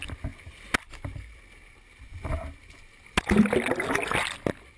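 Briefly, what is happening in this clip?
Seawater rushing and splashing over an underwater camera as it is plunged in and out of the sea beside a moving boat's bow, in repeated surges. Low tones sweep down and back up with each surge.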